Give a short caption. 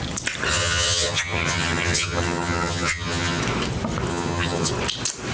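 Wet eating sounds of boiled shrimp: shells being peeled off with many sharp little clicks, lips sucking the juice, chewing, and squishes as shrimp is dipped into a bowl of sauce.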